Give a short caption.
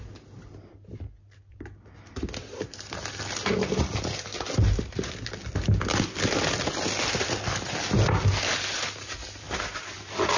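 The seal on the back of a cardboard product box being cut open.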